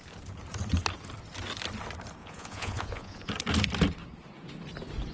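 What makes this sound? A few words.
tree branches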